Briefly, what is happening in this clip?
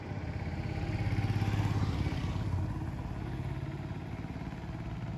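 Road traffic going by.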